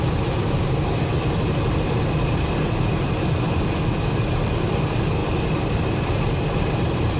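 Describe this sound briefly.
Steady in-cab driving noise of a 1979 Dodge D300 pickup with a 360 four-barrel V8 at road speed: engine rumble blended with tyre and wind noise.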